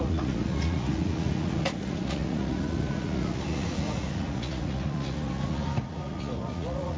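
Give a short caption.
A bus's diesel engine idling close by with a steady low rumble, and faint voices in the background.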